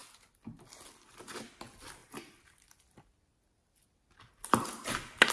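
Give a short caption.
A large mass of mixed glittery slime being squeezed, folded and poked by hand, giving irregular wet squelches, pops and crackles in bursts, with two short pauses.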